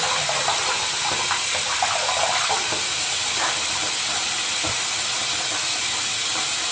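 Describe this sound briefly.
Water running steadily from a tap.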